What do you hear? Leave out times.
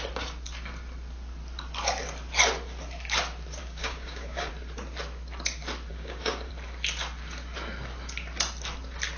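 A man chewing and biting food close to the microphone: irregular wet clicks and crunches, with a steady low hum underneath.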